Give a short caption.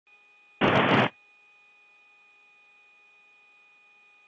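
Military radio channel.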